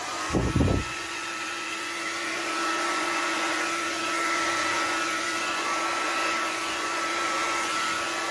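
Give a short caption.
Hair dryer running steadily.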